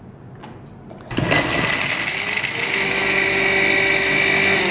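Electric mixer grinder dry-grinding whole spices (roasted cumin, black salt, cinnamon, cardamom, fennel and black pepper) into a fine powder. The motor starts about one and a half seconds in and runs steadily, with its pitch rising as it comes up to speed.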